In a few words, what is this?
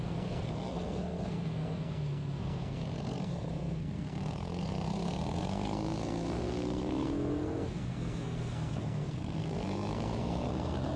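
pit bike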